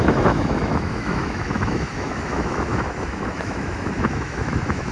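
Scania S770's 16-litre V8 diesel engine running as the tractor unit drives away across the gravel yard, growing fainter, with wind buffeting the microphone.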